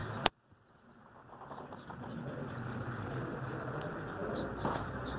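Crickets trilling steadily in the background, a thin high tone over faint outdoor noise. Under half a second in there is a sharp click, the sound cuts out to near silence, then fades back in over about two seconds.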